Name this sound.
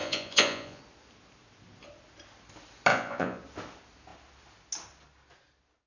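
dividing head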